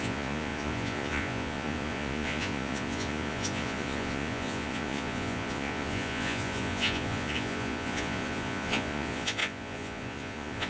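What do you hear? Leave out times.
A steady machine hum runs throughout.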